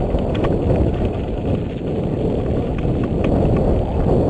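Wind rushing over a helmet-mounted action camera's microphone as a downhill mountain bike rides fast down a dirt trail, with a low rumble and a few light clicks from the bike.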